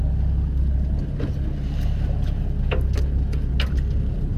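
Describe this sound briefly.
A fishing boat's engine running steadily with a deep drone.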